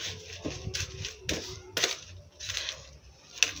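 A thin plastic bag crinkling and soil mix rustling as the bag is filled by hand, in several short bursts.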